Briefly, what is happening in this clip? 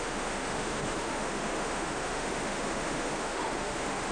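Steady, even rushing hiss that does not change, with faint voices now and then.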